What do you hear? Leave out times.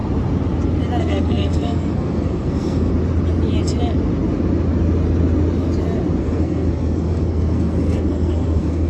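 Steady low drone of an airliner cabin.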